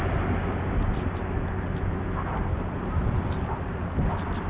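Windy, rainy street ambience: a steady hiss with a heavy low rumble of wind buffeting the microphone.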